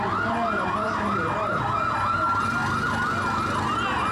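Police vehicle siren in a fast yelp, sweeping up and down about three times a second. It briefly holds a steady high note near the middle, yelps again, then starts to glide down in pitch at the end.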